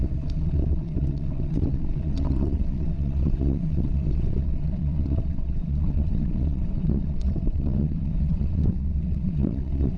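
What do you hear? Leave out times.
Wind noise on a bike-mounted camera's microphone over the steady rumble of wide fat-bike tyres rolling on a dirt trail, with scattered small clicks and knocks from bumps.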